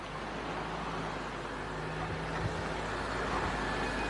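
An older Mercedes-Benz saloon approaching along a road, its engine and tyre noise growing steadily louder as it nears.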